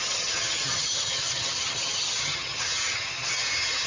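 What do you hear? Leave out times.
Metalworking on a steel car frame: a harsh, steady hiss in stretches.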